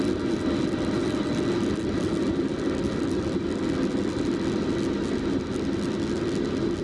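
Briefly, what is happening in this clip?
Boeing 777-200 cabin noise during the landing roll on a wet runway.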